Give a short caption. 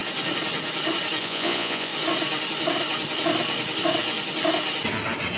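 Manual lathe running while a boring bar cuts the bore of a large cast gear blank.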